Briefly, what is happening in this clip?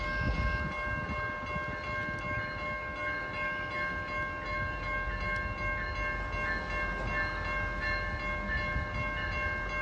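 GO Transit diesel commuter train approaching from a distance.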